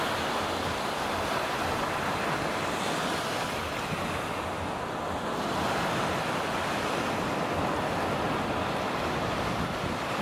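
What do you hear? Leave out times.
Small Baltic Sea waves breaking and washing onto the beach in a steady, continuous rush, with wind buffeting the microphone.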